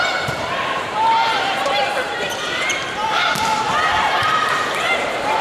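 Sneakers squeaking on an indoor volleyball court during a rally: many short rising-and-falling chirps, with a couple of sharp ball strikes, over a low arena crowd hum.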